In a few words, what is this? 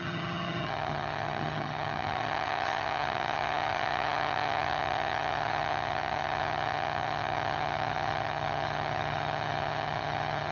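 truck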